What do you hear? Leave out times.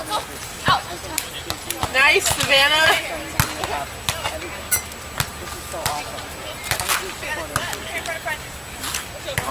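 Beach volleyball play: a string of sharp slaps of hands striking the ball, with players' calls and shouts breaking in several times.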